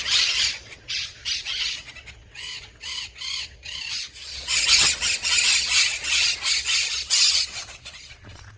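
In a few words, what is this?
bird flock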